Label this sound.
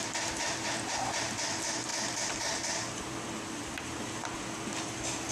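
rhythmic scraping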